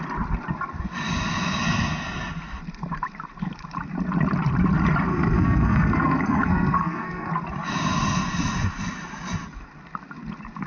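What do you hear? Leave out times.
Scuba diver breathing through a regulator underwater.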